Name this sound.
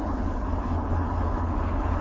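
jet engine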